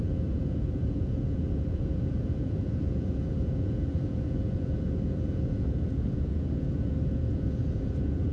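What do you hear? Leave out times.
Steady cabin drone of a Boeing 737-700 in climb after takeoff, heard from a window seat over the wing: its CFM56-7B turbofan engines and the rushing air, with a constant tone running through it.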